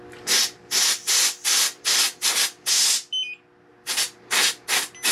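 Propane hissing from a 16 oz Coleman propane cylinder in short spurts as its valve is pressed open. There are about seven quick puffs, a short pause, then four more, releasing gas to test a handheld propane leak detector.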